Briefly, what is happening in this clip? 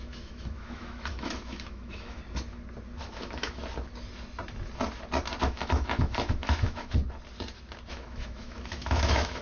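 Hands working inside an open wall cavity: fiberglass insulation and drywall debris rustling and crackling as they are pulled out.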